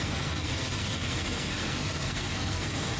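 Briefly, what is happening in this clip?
Reef tank protein skimmer running in aeration mode with its collection cup off, frothing heavily: a steady hiss of water and bubbles over a low pump hum.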